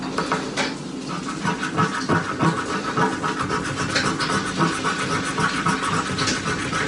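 Scratch-off lottery ticket being scratched: quick, irregular scraping strokes over the card's coating, a few of them louder.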